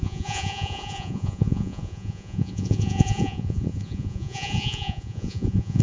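An animal calling three times: short, wavering pitched cries, each well under a second, over a constant low rumble.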